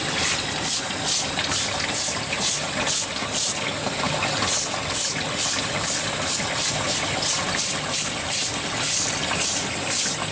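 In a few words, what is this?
scouring pad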